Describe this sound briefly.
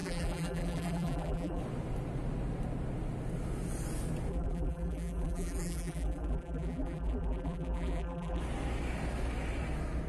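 Steady road and engine rumble from a car driving in town traffic.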